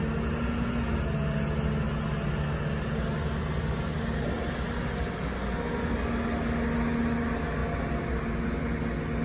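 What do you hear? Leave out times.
Caterpillar 319D hydraulic excavator's diesel engine running steadily as it digs and swings soil.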